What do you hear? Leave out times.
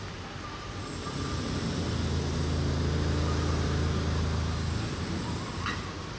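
City ambience with a motor vehicle's engine humming past.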